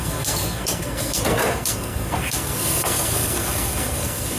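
Restaurant kitchen at work: a steady low rumble from the gas stoves, with a string of metal clanks and knocks from steel pans and a pasta cooker basket.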